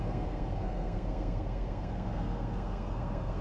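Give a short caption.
Ford F550's turbodiesel V8 idling steadily.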